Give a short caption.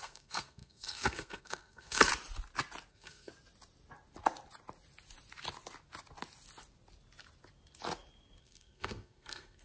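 Plastic slime packaging being handled and unwrapped: crinkling and tearing of clear plastic film, with clicks and taps of the plastic containers. It comes in irregular bursts separated by short quiet pauses.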